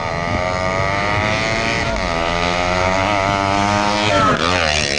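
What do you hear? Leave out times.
Motorcycle engine approaching, rising in pitch and getting louder as it accelerates.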